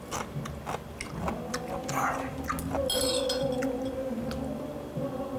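A man chewing a crunchy piece of yellow pickled radish close to the microphone, with many small mouth clicks. About three seconds in comes a sharp glassy clink, followed by a faint steady tone.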